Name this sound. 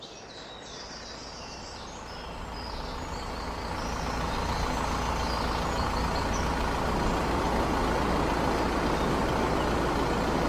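boat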